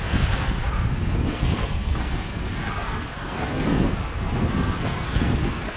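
Wind buffeting the microphone in gusts, over small bay waves washing onto the beach.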